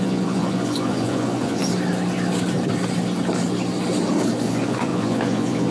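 Pages of a paperback travel guide being flipped and the book handled: soft paper rustling and light taps. Two sharper ticks come about four and a half seconds in, over a faint steady low hum.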